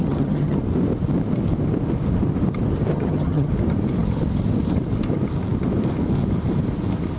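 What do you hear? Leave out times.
Wind buffeting the microphone of a handlebar-mounted GoPro Hero 2 on a moving bicycle: a loud, steady low rumble.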